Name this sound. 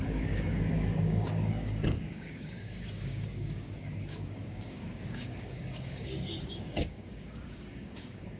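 car engine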